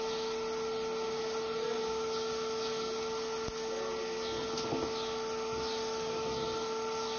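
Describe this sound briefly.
Vacuum cleaner running with a steady whine, its hose nozzle worked over foam air-filter pads.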